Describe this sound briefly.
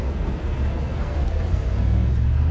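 Car driving through city streets, heard from inside: a steady low rumble of road noise with wind buffeting the microphone.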